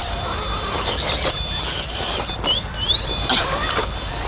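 A 1/10-scale RC crawler truck's electric motor and gearbox whining, the high pitch wavering and sliding up and down with the throttle as it crawls. A few sharp clicks come through partway along.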